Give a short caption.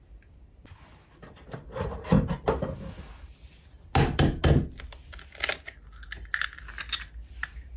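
Eggs cracked on the rim of a glass bowl, their shells breaking with a few sharp cracks.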